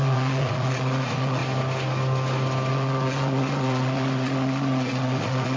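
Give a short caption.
Tractor's diesel engine running steadily under load, powering a front-mounted harvesting head that cuts and chips young pine trees and blows the chips into a container; a continuous deep machine drone.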